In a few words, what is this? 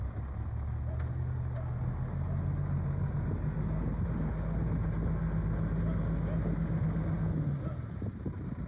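truck engine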